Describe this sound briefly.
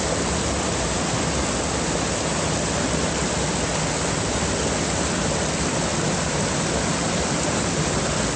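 A small stream rushing and splashing over boulders in a series of little cascades: a steady, even rush of falling water.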